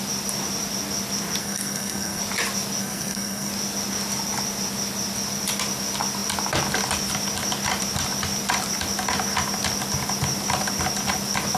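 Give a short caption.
Small screwdriver driving screws into the side of a laptop hard drive's metal mounting caddy.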